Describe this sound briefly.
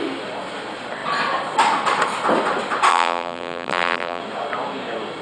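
Indistinct voices of people talking in a room.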